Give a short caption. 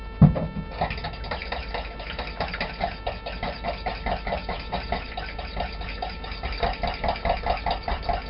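A spoon beating dressing in a small metal bowl: rapid, even clinking strokes.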